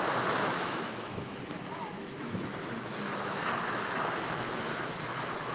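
Small waves breaking and washing up on a sandy beach, the surf swelling and easing off every couple of seconds.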